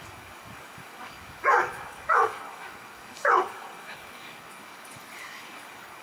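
A dog barking three times in quick succession, short sharp barks, the last after a slightly longer gap.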